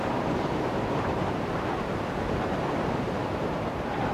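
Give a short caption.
Steady wind roar on the microphone, an even rushing noise with no distinct events, over the faint rumble of a rail yard.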